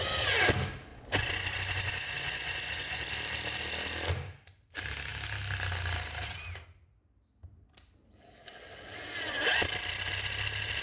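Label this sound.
impact driver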